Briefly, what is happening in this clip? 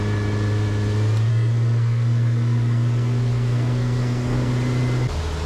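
Boat's outboard motor running under throttle.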